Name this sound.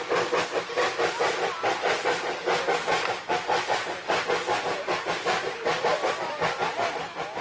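steam locomotive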